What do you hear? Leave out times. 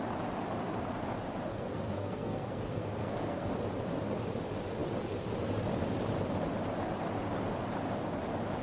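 Wind rushing over the microphone of a hang glider in flight.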